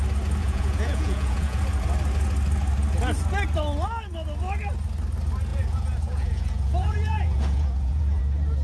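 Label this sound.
car engine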